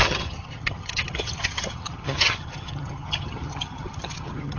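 Fresh lettuce being torn and broken by hand, making crisp, irregular snapping and crackling.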